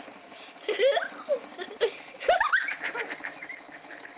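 Several people's voices calling out and laughing without clear words, with a sharp squeal rising in pitch about two and a half seconds in.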